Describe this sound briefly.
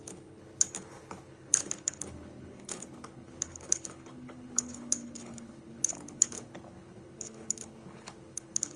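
Coins dropped one at a time through the slot of a glazed ceramic owl coin bank: a quick, irregular run of clinks.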